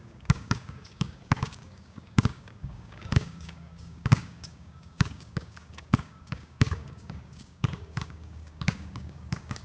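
Footsteps of a person walking on a dirt trail at a steady pace, about two to three crisp steps a second.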